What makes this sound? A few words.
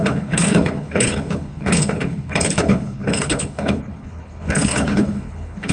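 ratchet wrench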